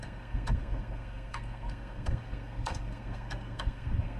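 Computer keyboard being typed on: a string of separate keystrokes at an uneven pace, typing out a short terminal command.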